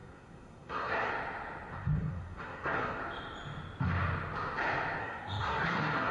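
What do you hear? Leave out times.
Squash rally.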